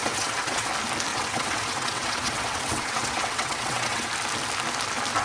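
Sliced bell peppers, spring onions and dried red chillies sizzling in hot oil in a frying pan: a steady sizzle with faint crackles.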